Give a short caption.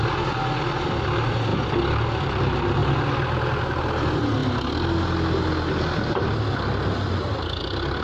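Belarus 510 tractor's diesel engine running as it works a front loader, its speed rising and falling several times as the bucket is lifted, dumped and lowered.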